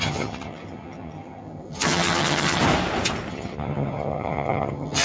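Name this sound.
anti-aircraft gun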